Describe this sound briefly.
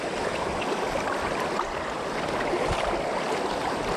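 River water flowing steadily close by, with a few brief splashes on top.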